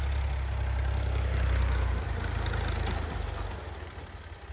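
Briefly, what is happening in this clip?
An engine running steadily with a deep drone.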